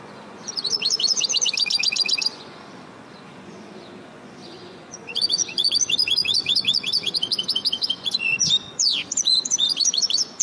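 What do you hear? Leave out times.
A goldfinch mule (goldfinch × canary hybrid) singing.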